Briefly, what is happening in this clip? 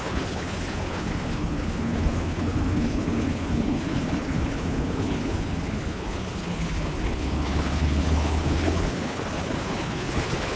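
Choppy sea and breaking surf washing continuously, with wind buffeting the microphone.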